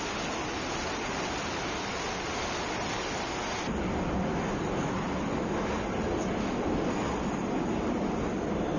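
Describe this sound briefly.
81-717.5M metro car heard from inside while running through the tunnel: loud, steady rumble of wheels and running gear.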